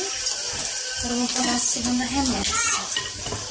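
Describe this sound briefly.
Oil sizzling on a hot electric grill pan, with irregular clicks and knocks as a plastic slotted spatula scrapes the ridged grill plate, lifting out pieces of fried chicken.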